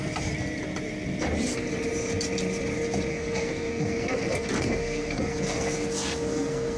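Canon DR-6010C document scanner running with a steady mechanical hum that starts about one and a half seconds in, with scattered clicks and ticks from the feeder mechanism.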